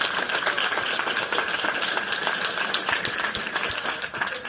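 Audience applause, a dense patter of many hands clapping, dying away near the end.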